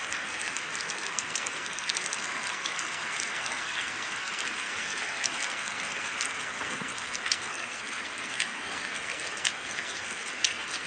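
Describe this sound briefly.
Rain falling steadily: a continuous even hiss with many small sharp ticks of individual drops hitting close by.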